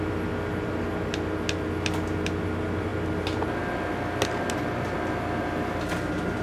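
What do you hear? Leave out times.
A metal spoon clicking and scraping against a metal tray as a sugary coating is scooped and sprinkled over candy-coated apples.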